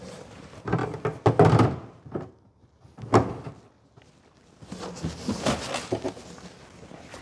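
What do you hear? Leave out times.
Hollow plastic spray tank and its fill lids being handled in a cardboard box: a few separate thunks and bumps.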